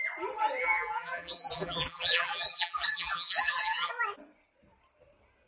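A child's high-pitched cries and squeals, a quick run of rising-and-falling calls about three a second, stopping abruptly about four and a half seconds in.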